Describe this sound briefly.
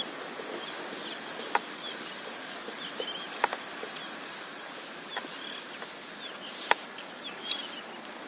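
Small waves lapping against a paddleboard: scattered little watery plinks over a steady hiss.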